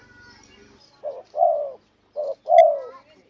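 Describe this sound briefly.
Spotted dove (tekukur) lure call.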